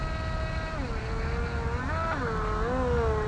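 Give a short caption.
Feilun FT007 RC boat's electric motor whining at a steady pitch.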